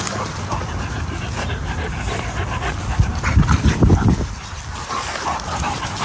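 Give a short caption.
American bully puppies panting and sniffing as they run about on grass, with a few soft knocks.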